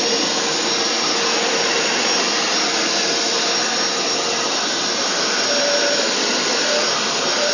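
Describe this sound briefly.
Worx WG520 corded electric leaf blower running steadily, blowing water off a freshly rinsed car engine bay to dry it: a constant rush of air with a steady whine.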